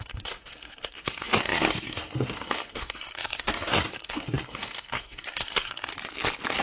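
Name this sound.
card pack wrapper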